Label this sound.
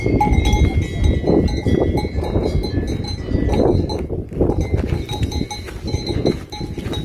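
cowbell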